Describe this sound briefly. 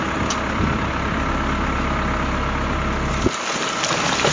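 Farm tractor engine running steadily while it carries a loaded front-end bucket.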